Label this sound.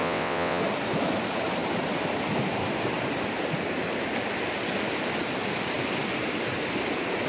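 river rapids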